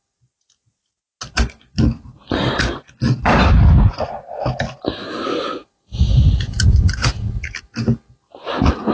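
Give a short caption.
Cartridges being loaded into a pistol magazine with a magazine loader: irregular clicks and clacks of metal and plastic.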